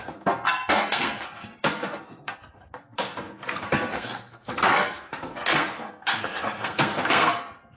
Weapons/Tools Taken off Rack
Sounds of weapons and tools layered to suggest several people gathering tools or weapons off a rack, or some kind of industrial activity.
hoe, Medieval, polearms, spear, Sword, Swords, tools